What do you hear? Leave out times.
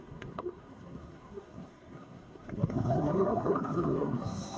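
Scuba diver breathing through a regulator underwater.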